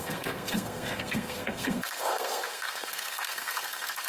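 Light, irregular metal clicks and scraping as a bolt is threaded through a heim joint and its reducer spacers in a steering clevis, with one sharper click near the end.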